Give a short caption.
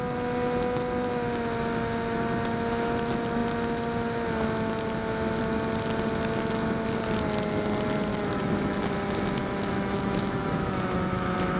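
Electric motor and propeller of a small foam flying-wing RC plane, heard from its onboard camera.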